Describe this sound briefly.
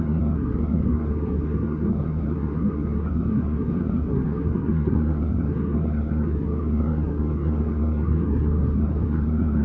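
Airbus A320-200 cabin noise in flight: a steady low rumble of engines and airflow with a faint even hum.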